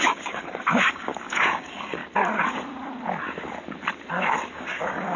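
Dogs play-fighting, with a run of short, irregular growls and snarls.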